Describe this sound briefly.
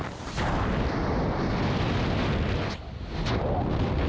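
Loud rushing wind buffeting a helmet camera's microphone during a skydive as the main parachute deploys.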